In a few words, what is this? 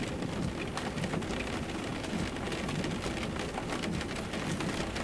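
ambient noise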